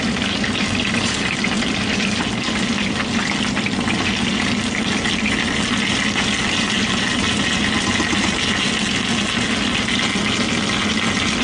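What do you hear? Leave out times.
Karaage (flour-coated chicken pieces) sizzling steadily as they shallow-fry in oil in a frying pan.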